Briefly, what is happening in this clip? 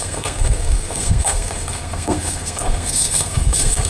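Scattered light clicks, taps and knocks of a screwdriver and vacuum-cleaner parts being handled.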